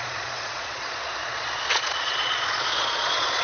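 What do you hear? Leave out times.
Scania 143H-500 V8 lorry driving away.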